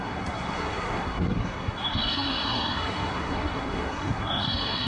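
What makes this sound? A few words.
ambient noise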